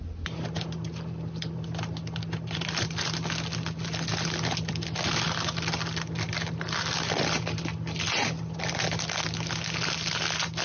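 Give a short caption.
Thin clear plastic bags crinkling and rustling as squares of sponge cake are slipped into them and the wrap is pressed down by hand.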